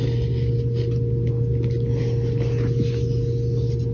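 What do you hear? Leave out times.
Shoelace being worked through the cross laces of a Vans Old Skool shoe.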